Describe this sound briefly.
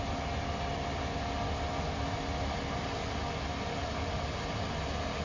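Large diesel harvest machinery running steadily under load.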